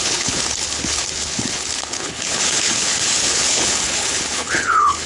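Steady rain hiss with footsteps on wet stone, about two steps a second. A short falling whistle comes near the end.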